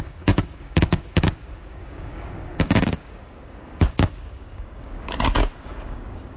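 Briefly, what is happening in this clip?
Aerial fireworks display: shells and comets bursting in a stream of sharp bangs at irregular intervals.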